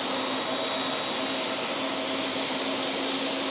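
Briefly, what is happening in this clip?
Pratt & Whitney PW4000-series turbofan on a Boeing 777-200ER running as the aircraft taxis: a steady, powerful jet roar with a high fan whine.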